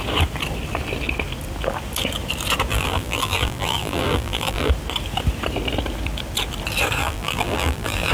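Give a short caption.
Shaved ice being chewed: a quiet, irregular run of small crisp crunches.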